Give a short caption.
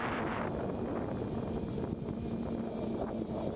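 DeadCat quadcopter's electric motors and propellers humming in flight, with heavy wind rush on the onboard camera's microphone.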